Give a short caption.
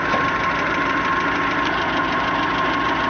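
GAZ-21 Volga's four-cylinder engine idling unevenly, running on three cylinders because one cylinder is misfiring. A steady thin whine runs along with it.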